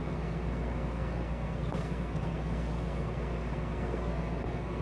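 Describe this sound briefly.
Steady low background hum with an even hiss.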